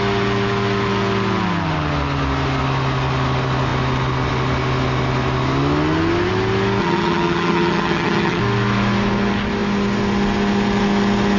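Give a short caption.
Powered parachute's engine and pusher propeller running loud and steady.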